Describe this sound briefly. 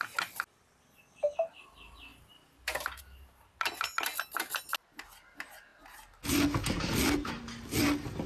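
Kitchen knife chopping in quick bursts.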